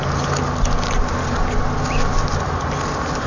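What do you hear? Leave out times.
Mourning dove adult and fledglings shuffling in the nest during a bill-to-bill feeding.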